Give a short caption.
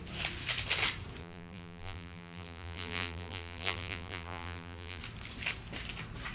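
Paper wrapping crinkling and rustling as a small parcel is unfolded by hand, in irregular bursts.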